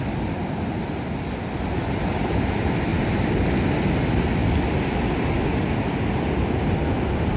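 Surf breaking on a sandy beach: a steady rush of waves washing in, with no single wave standing out.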